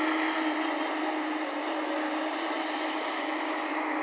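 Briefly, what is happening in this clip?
JCB tracked excavator running under work with a steady engine tone.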